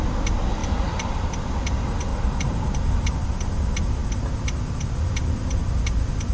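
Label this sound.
turn signal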